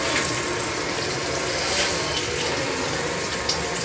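Steady, even rushing background noise with a few faint ticks.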